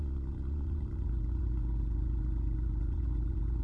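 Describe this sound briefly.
BMW 335i's N54 twin-turbo inline-six idling steadily, heard at the quad tailpipes through Remus Race axle-back mufflers and catless 3-inch downpipes.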